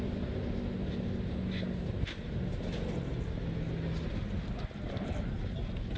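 Subaru WRX STI's turbocharged flat-four engine heard from inside the cabin, running at full throttle at about 150 mph, with heavy road and wind noise. The engine note drops briefly twice, about two seconds in and about four and a half seconds in, as the car hits a bump at speed and nearly gets away from the driver.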